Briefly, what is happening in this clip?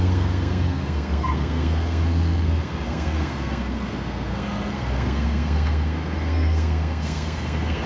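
Diesel engine of a 2017 Pierce Enforcer fire engine running with a low rumble that swells and eases.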